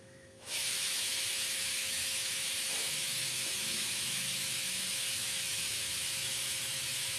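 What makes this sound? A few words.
hiss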